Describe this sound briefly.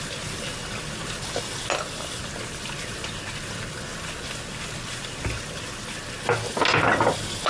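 Kitchen tap running steadily over mussels being rinsed and scrubbed in a colander. Now and then come sharp clicks of shells knocking together and dropping into a glass bowl.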